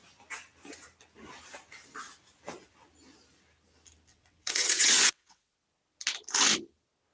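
Sparring gloves being pulled on: soft rustling of the padded gloves, then a loud rasping rip of a velcro wrist strap about four and a half seconds in, followed by two shorter rips.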